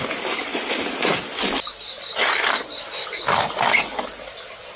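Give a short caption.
Insects chirring steadily in a high, even trill, with scattered short knocks and rustles.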